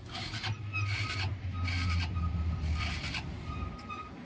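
A motor vehicle's engine rumbling close by, with four short bursts of hiss about a second apart.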